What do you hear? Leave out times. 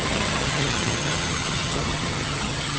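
Gas wok burner running under a wok of butter and salted egg yolk that is foaming and sizzling, a steady hissing noise.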